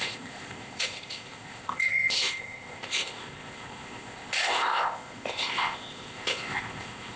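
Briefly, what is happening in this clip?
Metal spatula scraping and clanking against a large steel wok while stirring chunks of pork, potato and carrot, in irregular strokes over a steady sizzle of frying.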